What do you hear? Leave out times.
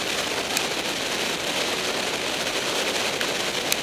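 Heavy wind rush on the microphone of a camera on a moving Honda VFR800, with the bike's V4 engine note faintly beneath it, rising and falling in pitch.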